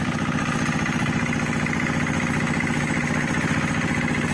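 Single-cylinder diesel inboard engine of a small wooden fishing boat running steadily with a loud, rapid, even chugging.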